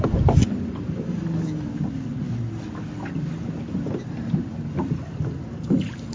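Fishing boat's machinery running with a steady low hum on deck, with a few sharp knocks and clicks at the start, about half a second in, and near the end.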